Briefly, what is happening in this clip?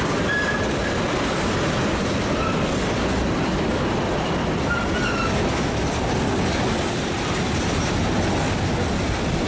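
Freight train of tank cars and covered hoppers rolling past: a steady heavy rumble of steel wheels on rail.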